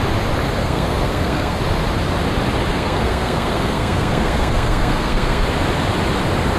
八卦力吊橋, Nanzhuang Township - Walking on the suspension bridge
Walking on the suspension bridge, Cicadas, Insects, The sound of birds, stream sound, Binaural recordings, Sony PCM D100+ Soundman OKM II